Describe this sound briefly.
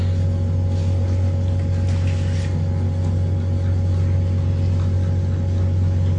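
A steady low hum that holds level throughout, with a couple of faint brief clicks.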